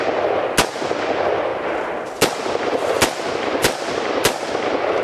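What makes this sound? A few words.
rifle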